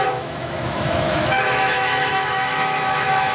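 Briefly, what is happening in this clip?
Sound from the onboard sound systems of HO-scale model diesel locomotives (SD70ACe and SD70M-2 models): a steady diesel engine rumble, with a multi-note horn sounded several times, some blasts long and some short.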